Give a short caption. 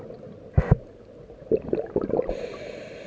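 Scuba diver breathing through a regulator, slowly and evenly.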